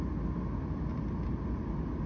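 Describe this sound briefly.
Steady cabin roar of a Boeing 737 MAX 8: its CFM LEAP-1B engines and the rush of airflow past the fuselage, heard inside the passenger cabin, even and unchanging throughout.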